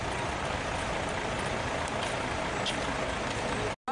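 Steady outdoor city background noise, an even hiss with a low rumble like distant traffic. It cuts off suddenly just before the end.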